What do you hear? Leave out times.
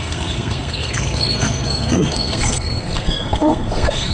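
Dogs whining and yelping.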